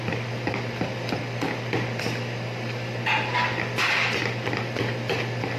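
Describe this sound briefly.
Metal wire whisk beating a thick flour batter in a mixing bowl.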